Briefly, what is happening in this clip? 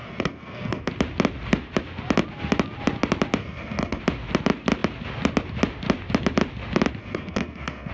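Fireworks display.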